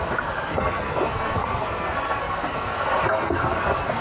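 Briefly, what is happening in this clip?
Steady wind and water noise on an open fishing boat, broken by a few sharp clicks and knocks from rod and reel handling during a cast and retrieve.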